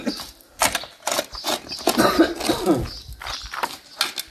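Steel shovel digging into stony soil: a series of sharp scrapes and clinks as the blade bites into earth and stones. About halfway through there is a short vocal sound.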